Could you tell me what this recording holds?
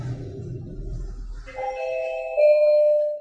Elevator, second floor
An elevator ride to second floor (to outside) in an Istanbul Metro (Subway).